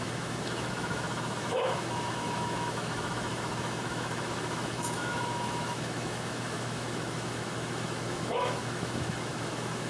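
A dog barks twice, once about one and a half seconds in and again near the end, with a faint steady whine in between and a low hum underneath.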